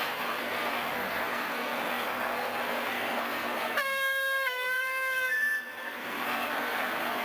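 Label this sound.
horn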